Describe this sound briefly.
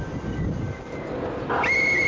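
Train running noise heard from inside a passenger coach, a steady rumble.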